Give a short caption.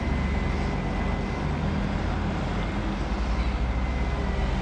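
Garbage truck's diesel engine running steadily under load while its hydraulic crane lifts an underground waste container, with a thin steady whine over the engine hum and a few faint clicks.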